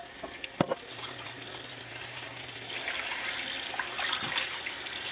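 Tap water running into a cast iron skillet as it is rinsed in a sink. The stream gets louder about halfway through as it pours across the pan. There are a couple of light knocks in the first second.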